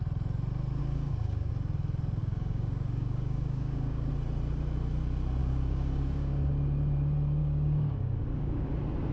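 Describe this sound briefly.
Motorcycle engine running in fourth gear on a downhill with the throttle eased off, engine braking.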